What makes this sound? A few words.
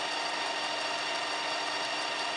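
lathe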